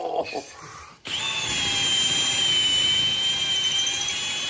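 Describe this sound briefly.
Cordless drill boring a hole into the wall for a plastic wall anchor.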